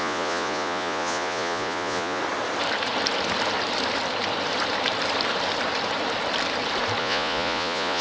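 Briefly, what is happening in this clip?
Mountain river running fast over a stony bed: a steady rush of water.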